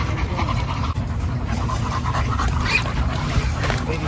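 American bully dog panting quietly.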